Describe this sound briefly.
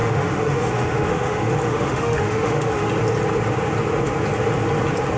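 Two eggs frying in hot oil in a nonstick pan on a gas burner, cooked until fairly crisp: a steady sizzle over a low hum.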